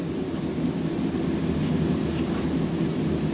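Steady low rumble of room background noise, with a few faint squeaks of a felt-tip highlighter drawing along a line on a textbook page.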